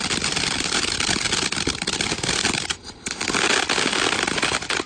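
'Power On' ground fountain firework spraying sparks with a dense, continuous crackle. The sound drops out briefly about three seconds in, then comes back louder.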